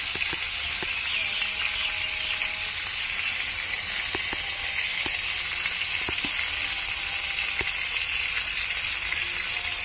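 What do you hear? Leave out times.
Pangas fish pieces sizzling steadily in hot oil in an iron kadai, with a metal spatula now and then scraping and tapping the pan.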